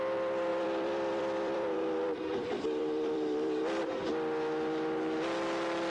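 Steam locomotive's chime whistle blowing one long, unbroken blast of several tones at once. Its pitch dips slightly about two seconds in, wavers twice, then steps back up near the end.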